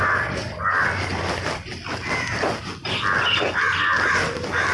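Crows cawing several times, with a ladle stirring and scraping in an aluminium cooking pot underneath.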